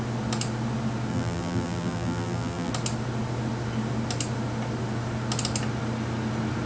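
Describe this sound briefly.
Computer mouse clicking: about seven sharp, faint clicks at irregular intervals, some in quick pairs, over a faint steady low hum.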